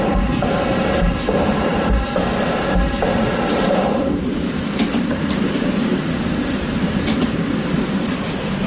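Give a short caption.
Lely robotic milking box machinery running.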